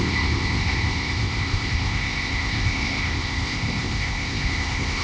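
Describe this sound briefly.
Ilyushin Il-76MD's four Soloviev D-30KP turbofan engines running steadily. The engine noise is loud and even, with a high steady whine over it.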